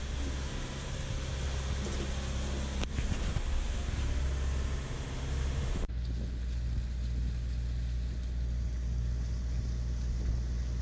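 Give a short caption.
A boat's inboard engine running steadily, a low drone.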